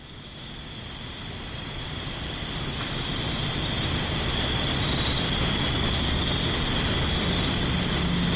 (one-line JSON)
{"title": "Turkey Cove Trail, Lost Bridge West State Recreation Area, Andrews, IN, USA - Night, wind in trees, Turkey Cove Trail, Lost Bridge West State Recreation Area", "date": "2020-10-17 19:45:00", "description": "Sounds heard on an evening hike, Turkey Cove Trail, Lost Bridge West State Recreation Area, Andrews, IN, USA. Part of an Indiana Arts in the Parks Soundscape workshop sponsored by the Indiana Arts Commission and the Indiana Department of Natural Resources.", "latitude": "40.77", "longitude": "-85.63", "altitude": "252", "timezone": "America/Indiana/Indianapolis"}